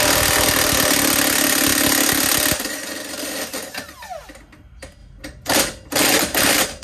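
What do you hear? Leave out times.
Impact wrench hammering in bursts on the lower rear strut bolt of a Jeep Grand Cherokee, breaking it loose.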